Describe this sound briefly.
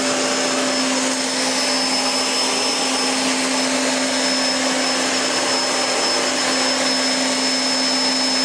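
Hoover Smart Pets SM1901 bagless upright vacuum cleaner running steadily on a hard floor: a steady whine over rushing air.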